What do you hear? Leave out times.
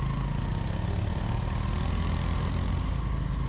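A motor vehicle engine running steadily while travelling along a road, under a heavy low rumble, with faint engine tones that drift slightly in pitch.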